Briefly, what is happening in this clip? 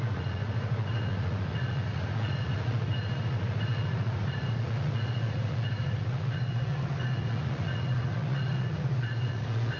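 Metrolink push-pull commuter train passing close by: bilevel passenger cars rolling past over a loud, steady low drone from the diesel locomotive.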